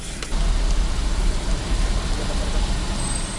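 Car-cabin rumble from the engine and rolling tyres, setting in about half a second in and holding steady as the car pulls forward in a drive-thru lane.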